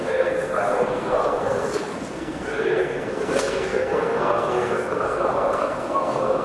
Aleksis Kiven katu, Helsinki, Suomi - Flea market ambient
Flea market Valtteri. Flea market ambient soundscape at Vallila storehouses.
Helsinki, Finland